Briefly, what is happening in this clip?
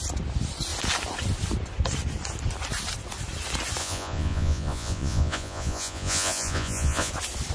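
Wind rumbling on the microphone, with scattered rustles and knocks from someone moving about and handling nylon hammock fabric and an inflatable sleeping pad.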